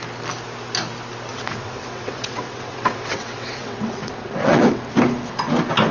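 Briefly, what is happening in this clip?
Kitchen handling sounds of waffle making: scattered light clicks and knocks.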